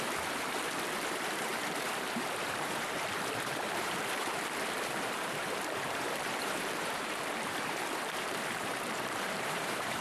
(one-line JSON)
{"title": "Môlay, France - River sounds", "date": "2020-12-25 16:00:00", "description": "Sounds of the water movement, Serein river, Môlay, France.\nRecorded with a Zoom H4n", "latitude": "47.73", "longitude": "3.94", "altitude": "159", "timezone": "Europe/Paris"}